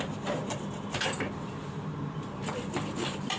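Irregular sharp clicks and light clatter of hands working at a glass-top gas stove and its metal pan supports, with a quick run of clicks in the second half.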